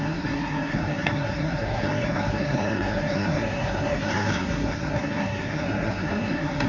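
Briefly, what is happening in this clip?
JCB 3DX backhoe loader's diesel engine running under load with a wavering whine as it works its arm, and several sharp knocks as the bucket digs and drops soil into a steel dump truck body.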